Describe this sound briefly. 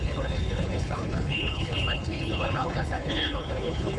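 A man's voice speaking over a steady street-traffic rumble.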